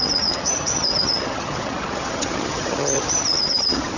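A small songbird singing a short, high, quick phrase of falling notes, three times over, twice in quick succession at the start and once more near the end.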